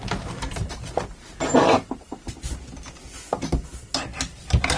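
Metal handling noises from a Remington Model 58 semi-automatic shotgun as its bolt is eased back by hand: scattered scrapes and light clicks, with one longer, louder scrape about two seconds in. A cluster of clicks near the end comes as a brass punch is pushed up into the receiver to hold the bolt.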